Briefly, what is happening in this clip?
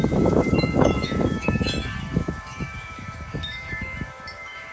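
Several large tube wind chimes swinging in strong storm wind, many ringing tones struck over and over and overlapping.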